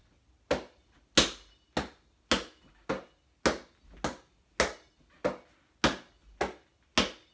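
Hands slapping a basketball as it is passed from hand to hand around the legs: a steady run of sharp slaps, a little under two a second.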